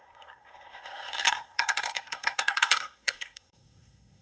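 A glass marble rolling around a plastic marble-run funnel with a steady ringing hum that grows louder, then clattering in quick sharp clicks as it drops through the plastic tubes and track. A few last separate clicks come just after.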